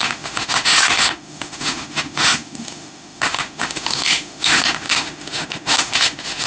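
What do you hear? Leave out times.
Hard plastic jigsaw puzzle pieces handled and fitted together on a sheet of paper: repeated clicks and clacks of plastic against plastic, mixed with scraping and rustling as pieces slide over the paper.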